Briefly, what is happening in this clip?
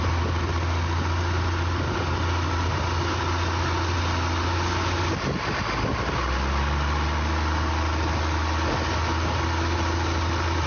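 Motorboat engine running steadily under way, with water rushing past the hull.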